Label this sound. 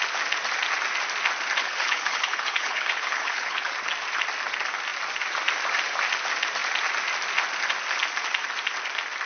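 applause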